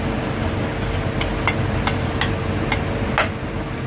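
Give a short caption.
Metal serving spoon clinking and scraping against a steel plate and an aluminium pot as rice is scooped, about nine sharp, uneven clinks.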